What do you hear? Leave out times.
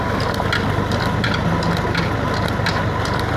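Ford 4600 tractor running and driving a tube-well turbine pump through its PTO shaft, with a rapid, irregular clatter.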